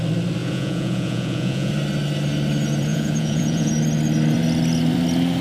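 Scale engine sound from an onboard sound system in a radio-controlled Tiger Moth biplane model, a steady low engine note that steps up in pitch twice and grows a little louder as the throttle opens for the takeoff roll.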